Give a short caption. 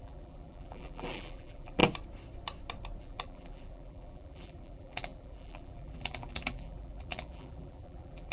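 Computer keyboard and mouse clicking in scattered single keystrokes and short runs.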